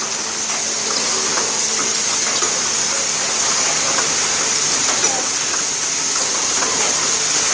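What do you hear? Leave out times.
Automatic hanger hook assembly machine running: a loud, steady hiss with many small irregular clicks and knocks from its pneumatic cylinders and feeders.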